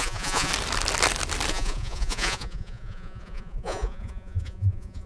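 Plastic packaging crinkling and rustling as it is handled for about two and a half seconds. Then one short, soft sound follows about four seconds in.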